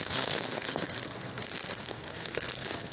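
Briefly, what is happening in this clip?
Irregular close crackling and crunching, a string of small sharp noises with no steady rhythm.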